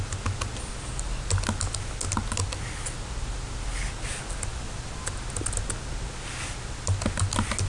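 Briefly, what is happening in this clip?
Typing on a computer keyboard: several quick bursts of keystrokes with short pauses between them.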